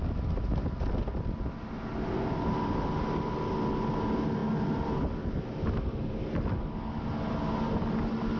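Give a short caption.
A motorboat's engine running under way, with wind buffeting the microphone.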